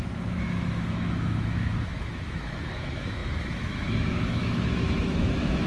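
PZL-Mielec An-2's nine-cylinder ASz-62IR radial engine running steadily as the biplane comes in low on approach, growing louder about three and a half seconds in as it nears.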